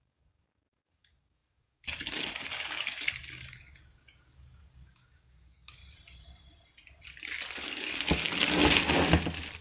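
Plastic packaging bags crinkling and rustling in two bouts: a short one starting suddenly about one and a half seconds in, and a louder, longer one with a few sharp crackles in the second half.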